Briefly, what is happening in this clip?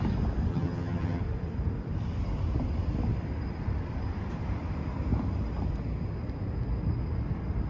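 Downtown street traffic: a steady low rumble of cars and tyres at an intersection.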